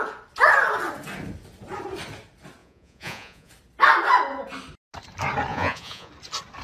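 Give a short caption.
A small dog vocalising in a long run of separate pitched cries, whines and short barks, some drawn out and wavering.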